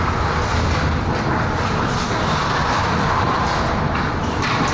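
Ice hockey play around the net: a steady rumbling rink din with skates scraping on the ice, and a few sharp clacks of sticks and puck about four and a half seconds in as players jam the crease.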